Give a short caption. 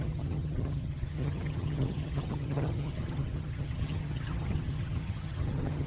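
Strong wind buffeting the camera microphone, a steady low rumble, with choppy water lapping against the kayak's hull.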